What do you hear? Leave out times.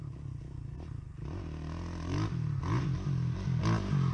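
KTM dirt bike engine revving up and down under way on a rough trail, heard up close with wind and rattle from the bike.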